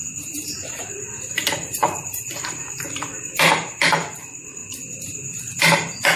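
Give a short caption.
Metal spoon scraping and clinking against a ceramic bowl while thick mustard paste is worked over pieces of hilsa fish.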